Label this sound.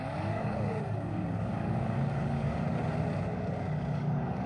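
car engine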